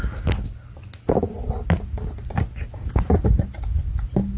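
Scattered light metallic clicks and knocks of hand tools, a ratchet and socket extension, being handled in the engine bay, irregular, with a small cluster about three seconds in.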